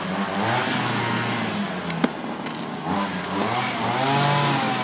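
A motor engine running, its pitch rising and falling slowly, with a single sharp knock about two seconds in.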